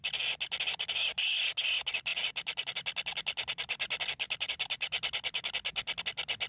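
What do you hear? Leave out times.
Kingfisher nestlings begging in the nest burrow: a continuous, loud, high, rapid churring stream of calls.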